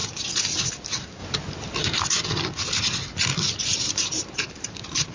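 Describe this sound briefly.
Folded paper triangle modules of a 3D origami model rustling and scraping as new pieces are pushed into the rows, in faint, irregular crackles.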